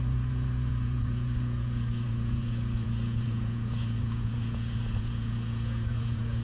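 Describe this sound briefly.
Outboard motor of a Zodiac inflatable boat running at a steady pitch as the boat cruises over calm water.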